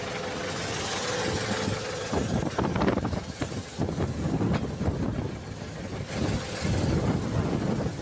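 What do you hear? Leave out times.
Outrigger fishing boat's engine running steadily, under repeated rushes of waves slapping and splashing against the hull and outrigger in strong wind.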